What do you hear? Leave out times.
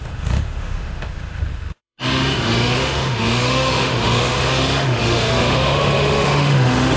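Off-road 4x4 SUV engines, a Land Rover Discovery among them, revving as they climb a muddy track, their pitch rising and falling again and again.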